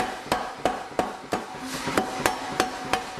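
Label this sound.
blacksmith hammering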